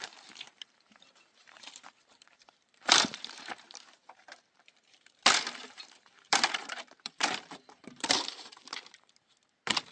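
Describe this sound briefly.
A series of sharp cracks and knocks at irregular intervals, with stretches of rustling between them, as of objects being handled or broken.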